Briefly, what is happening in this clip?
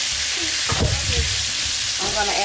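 Lamb chops frying in a pan: a steady sizzle.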